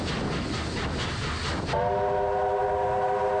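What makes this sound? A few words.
steam locomotive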